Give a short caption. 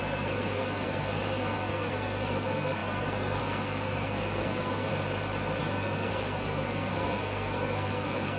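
Steady low electric hum with fainter higher tones over it, typical of an aquarium air pump or filter motor running.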